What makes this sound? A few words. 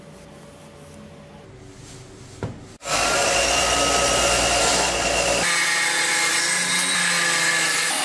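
bandsaw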